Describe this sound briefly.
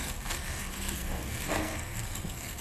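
Plastic bag over a hand crinkling and squishing through soft mashed potato in a stainless steel bowl as it is mixed, with a few faint clicks along the way.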